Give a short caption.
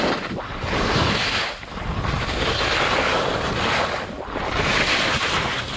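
Skis turning through soft snow.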